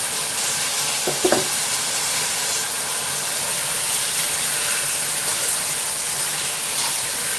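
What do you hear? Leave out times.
Chicken adobo pieces frying in a nonstick wok, a steady sizzle, with a few sharp clicks and knocks as the pieces are stirred against the pan.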